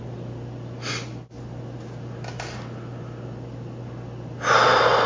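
A person lets out a long, heavy sigh near the end, an exasperated exhale over a fiddly repair, after a shorter breath about half a second in. A low steady hum runs underneath, with a couple of faint clicks of small parts being handled.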